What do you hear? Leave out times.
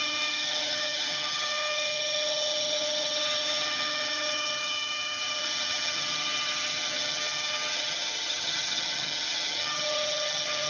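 CNC router spindle cutting a relief carving into a wooden door panel: a steady high whine over a loud hiss, the whine's tones coming and going as the bit bites into the wood.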